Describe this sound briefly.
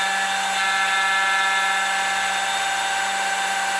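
Router motor on a homemade manual copier running steadily at high speed, its small engraving bit cutting a groove in a wooden board.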